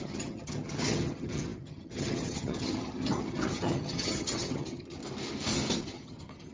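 Steel rebar stirrups clinking and scraping against the main bars of a beam reinforcement cage as they are slid along and spaced out by hand, a metallic rattling that comes and goes, loudest about a second in and again around three and a half to five and a half seconds in.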